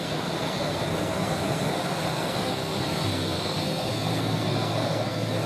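Pilatus PC-9M's Pratt & Whitney Canada PT6A turboprop idling on the ground with its propeller turning: a steady drone under a high turbine whine. The low drone grows slightly stronger about halfway through.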